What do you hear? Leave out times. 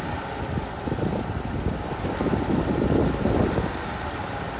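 Heavy dump truck's diesel engine running, its rumble rising and falling as it works.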